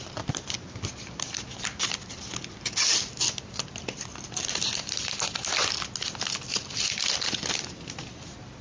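A sticker packet's wrapper being torn open and crinkled by hand: scattered crackles, one loud tear about three seconds in, then a stretch of dense crinkling.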